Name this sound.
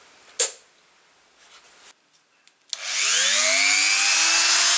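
hand sanding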